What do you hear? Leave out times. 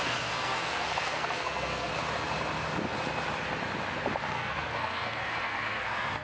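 Boeing 777 twin jet engines at takeoff power: a loud, steady roar with a high fan whine over it that slowly falls in pitch.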